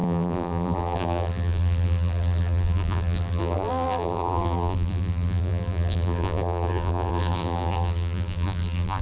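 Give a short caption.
Cats eating raw fish.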